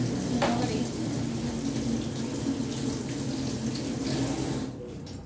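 Running water: a steady rushing hiss that stops about four and a half seconds in, with a short knock about half a second in.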